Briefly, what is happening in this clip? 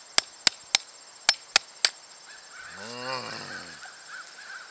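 A hammer taps a flat-bladed screwdriver into the encrusted groove of a Civil War iron artillery shell, chipping out the corrosion. There are a few light taps.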